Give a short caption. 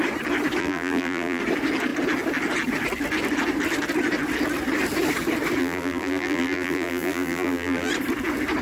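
A large flock of mallard ducks quacking without pause, many calls overlapping throughout.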